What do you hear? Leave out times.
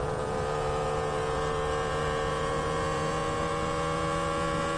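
Mini bike's 250cc dirt bike engine running hard at high revs on a top-speed run, its pitch climbing slowly.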